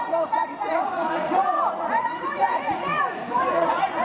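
Many voices talking and shouting over one another: crowd chatter from spectators and coaches around a grappling match.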